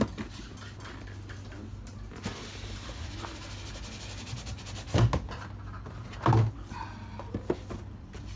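Cardboard graphics-card boxes being handled and moved on a tiled floor: a steady sliding scrape for a few seconds, then several sharp knocks and taps as the boxes are picked up, set down and opened.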